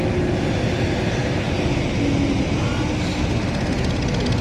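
Steady low mechanical rumble of a docked roll-on/roll-off ferry's engines together with truck engines running inside its vehicle deck, as the trucks get ready to drive off.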